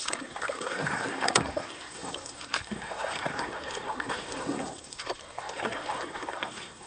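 Water sloshing and splashing, with many small clicks and knocks.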